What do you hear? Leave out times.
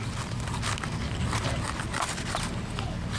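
Knife cutting through a green lime onto a wooden board covered with a leaf: a few short, irregular knocks and crunches as the blade goes through the fruit and strikes the board.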